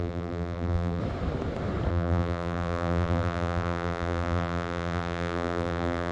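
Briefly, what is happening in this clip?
Wind buffeting the microphone over rough surf breaking on the beach, a steady rushing noise with gusty low rumble.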